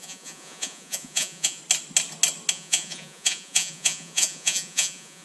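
Small steel wrench working the nuts on a hitch U-bolt: a run of sharp metal clicks, about four a second, that starts about a second in and stops near the end.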